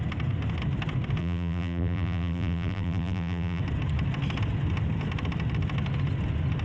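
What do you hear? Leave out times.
Steady engine and road rumble of a moving vehicle, heard from inside its cabin, with a rapid crackle or rattle over it.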